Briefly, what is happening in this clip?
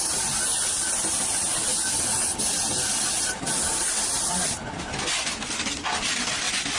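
Workshop clatter: wooden strips knocking and rattling as they are handled, over a faint steady machine hum.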